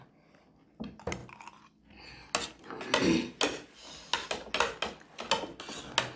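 Metal spoons and forks clinking and scraping against ceramic plates, a string of sharp clinks that starts about half a second in.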